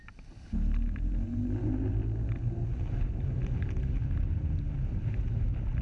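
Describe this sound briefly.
Speedboat's outboard motor running at speed.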